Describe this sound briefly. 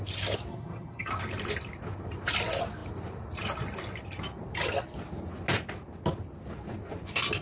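Water poured from a drinking glass into a stainless steel pot of sugar, in several pours, as the base of a sugar syrup.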